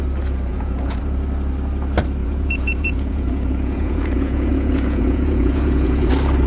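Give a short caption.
Porsche 981 Spyder's 3.8-litre flat-six idling steadily.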